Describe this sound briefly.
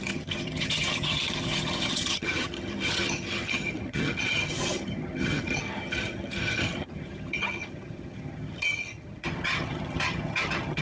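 Kitchen knife cutting through an onion and button mushrooms and tapping on a ceramic plate.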